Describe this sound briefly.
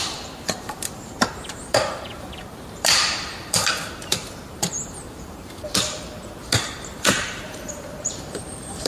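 Axe blows chopping wood.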